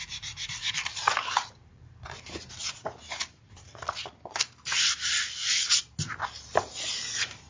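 Hands rubbing and smoothing a sheet of paper down onto a gel printing plate, then peeling the print away and handling the paper prints: repeated dry rubbing and rustling strokes of uneven length.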